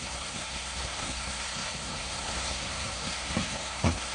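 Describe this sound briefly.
Vegetables sizzling in butter in a pot while being stirred with a silicone spatula, a steady frying hiss.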